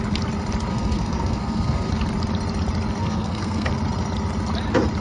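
Boat outboard motor idling steadily, with water lapping against the hull.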